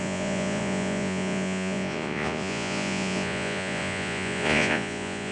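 Rear-loading garbage truck's engine and hydraulic bin lifter running with a steady hum, its pitch holding with small breaks. A short burst of clatter comes about five seconds in.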